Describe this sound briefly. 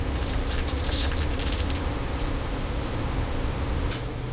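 Light, fine clicking and scratching from a Rolex watch movement and its small parts being handled at a watchmaker's bench, in two short clusters.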